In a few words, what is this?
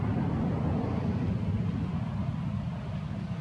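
background noise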